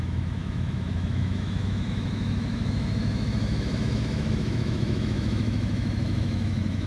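WWII M4 Sherman tank moving under power, its engine giving a steady low drone that grows slightly louder as it comes on.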